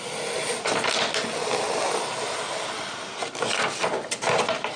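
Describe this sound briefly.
Brown kraft paper being folded and its creases pressed down by hand on a cutting mat: irregular rustling and crackling with sharp clicks and taps.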